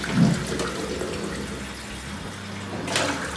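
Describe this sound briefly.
Toilet flushing.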